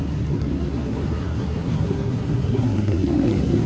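Motor vehicle engine running with a steady low rumble, in the manner of a motorcycle or tricycle engine on the street.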